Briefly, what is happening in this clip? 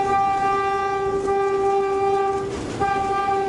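GE U15C diesel-electric locomotive heard from its cab.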